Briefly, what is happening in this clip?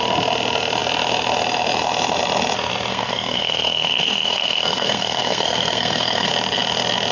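Antique Sunbeam Mixmaster stand mixer running faintly and steadily at low speed, its beaters turning through the dry ingredients and coffee of a cake batter.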